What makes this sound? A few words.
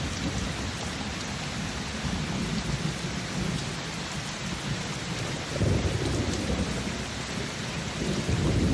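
thunderstorm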